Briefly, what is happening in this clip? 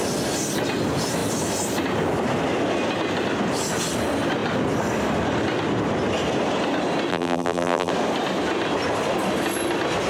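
Freight cars of a long double-stack intermodal train rolling past close by. Steel wheels make a steady rumble on the rail, with repeated sharp clacks as the wheelsets cross rail joints.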